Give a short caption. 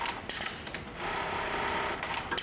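HAMS MHA-JBL100-J automatic belt-loop attaching machine stitching belt loops onto a denim jeans waistband.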